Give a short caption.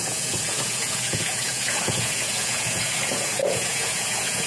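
A steady hiss of noise throughout.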